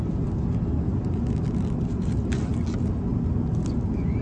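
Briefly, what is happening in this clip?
Steady rushing cabin noise of an Airbus A350-900 in cruise, from the engines and airflow, heavy in the low end.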